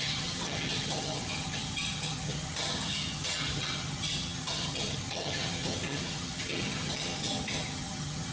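Kitchen clatter: irregular clinks and knocks of metal utensils and dishes being handled at a work counter, over a steady low hum of kitchen equipment with a thin steady tone.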